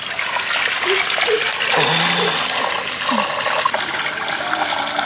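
Water poured out of a metal pot, splashing and trickling steadily onto stony ground.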